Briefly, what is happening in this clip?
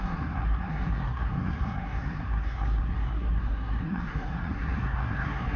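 Wind buffeting and tyre road noise from a road bike riding at about 32 km/h on Specialized Roval Rapide CLX64 carbon wheels, heard from a handlebar camera.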